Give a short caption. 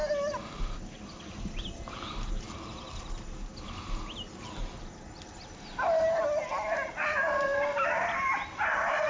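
Beagles baying on a rabbit's scent.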